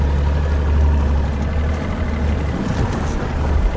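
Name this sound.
boat engine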